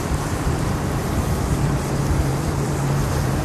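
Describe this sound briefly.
A steady low engine hum.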